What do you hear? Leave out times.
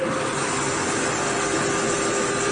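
Gantry CNC router's axis motors moving the head under manual jog: a short move, a brief pause.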